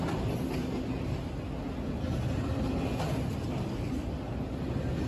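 Freight train's multilevel autorack cars rolling past close by: a steady rumble of steel wheels on rail, with a few sharp wheel clicks, the loudest about three seconds in.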